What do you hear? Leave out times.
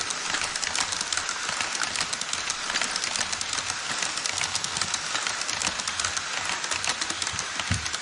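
HO-scale model trains, a container freight train of Koki 104 wagons and an E5 Shinkansen, running across a truss bridge on the layout: a dense, rapid clicking and rattling of wheels on the track.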